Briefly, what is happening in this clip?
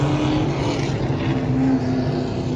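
A field of stock cars racing around a short oval, their engines running loud and steady.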